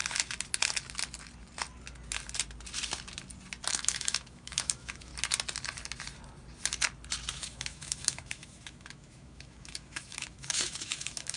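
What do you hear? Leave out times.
Plastic seed packets crinkling in the hands as they are opened and the small clear bag of seeds is pulled out: irregular crackles, with quieter stretches between them.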